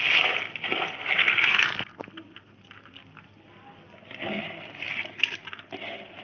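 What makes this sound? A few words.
chickpeas pouring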